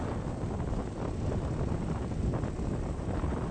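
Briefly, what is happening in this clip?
Wind buffeting the microphone over steady road and engine noise from a vehicle moving along the road.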